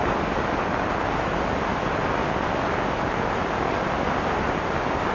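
Steady, even background hiss and rumble with no distinct events, the noise floor of an old film soundtrack between stretches of narration.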